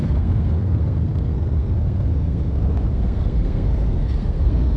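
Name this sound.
rumble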